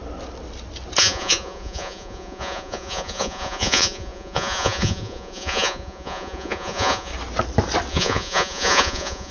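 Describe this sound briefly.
A freshly cast aluminum hammer head is quenched in a bucket of water.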